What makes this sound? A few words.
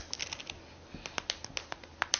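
candy skewers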